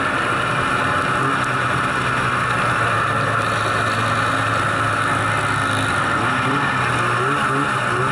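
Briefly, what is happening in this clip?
Snowmobile engine running steadily under way, heard from on board.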